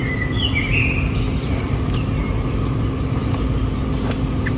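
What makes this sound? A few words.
bird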